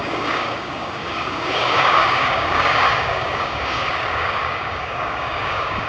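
Airbus A320 airliner's jet engines rumbling and hissing as it rolls out along the runway after landing, spoilers up; the noise swells about one and a half seconds in and then holds steady.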